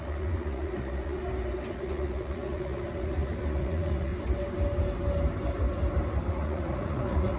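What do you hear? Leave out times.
A Yarra Trams A2-class tram running along street track, heard from inside the cab: a steady low rumble of wheels on rail with a steady motor hum.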